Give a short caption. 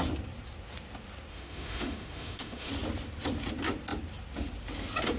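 A steady high-pitched insect drone.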